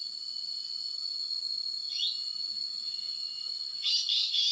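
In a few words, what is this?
bird call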